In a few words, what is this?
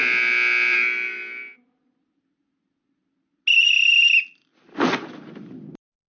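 whistle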